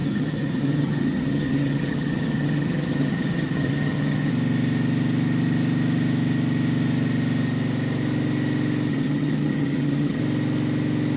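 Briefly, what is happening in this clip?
Chevrolet 327 small-block V8 running steadily at a fast idle, just fired up for the first time in over 30 years and fed by a temporary electric fuel pump.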